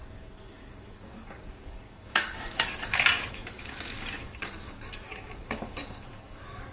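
Fried food pieces being scraped by hand out of a ceramic bowl onto a steel plate, with sharp clattering knocks a couple of seconds in, then softer crackly rustling as fingers push and mix them into rice.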